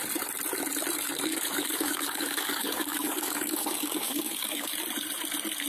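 Rope pump running: water splashing and gushing steadily as the rope is drawn through the shallow water at the bottom of the well and lifted up the pump pipe.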